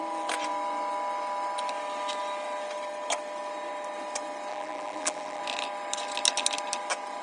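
Metal spoon and fork clicking and scraping against a metal muffin tin while mince filling is spooned into pastry cases, with single clicks every second or so and a quick run of clicks about five and a half to six and a half seconds in. A steady hum with a few held tones runs underneath.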